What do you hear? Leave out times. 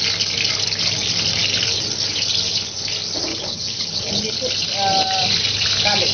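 Garlic and black pepper sizzling in hot oil in a metal wok.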